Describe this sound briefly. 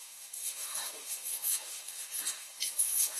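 Hand knitting on metal needles.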